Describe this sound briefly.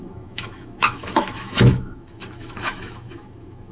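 Plastic-wrapped food packages handled on a stainless-steel counter: crinkling film and trays with clicks and rustles, and a few dull thumps as packs are set down.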